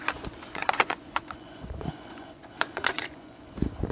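Irregular light clicks and taps coming in small clusters, a few near the start, a quick run about a second in and another near three seconds, over faint room tone.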